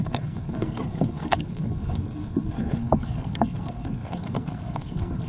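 Metal spoon stirring a raw egg mixture inside a hollowed watermelon shell. It makes irregular clicks and knocks against the rind, with wet stirring of the liquid.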